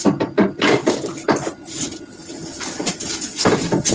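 A few scattered light knocks and bumps as a drywall sheet is held and shifted against wooden wall studs.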